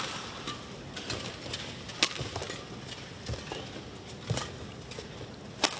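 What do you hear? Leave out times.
Badminton rally.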